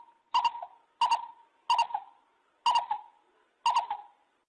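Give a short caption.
Greater coucal calling.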